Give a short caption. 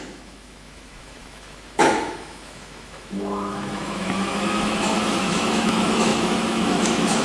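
A lottery ball-drawing machine starts after two light clicks and runs with a steady motor hum while the balls tumble and tick against the clear drum.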